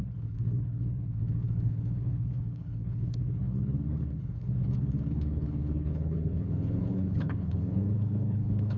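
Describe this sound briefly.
Subaru WRX's turbocharged flat-four engine heard from inside the cabin, revving up and down over and over while driving through snow, with scattered clicks and knocks.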